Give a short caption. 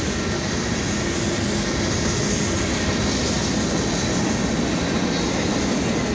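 Freight train cars rolling past over a grade crossing, a loud, steady noise of wheels on rail.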